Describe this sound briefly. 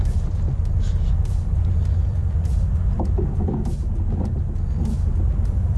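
Wind buffeting the microphone on the open water as a steady low rumble.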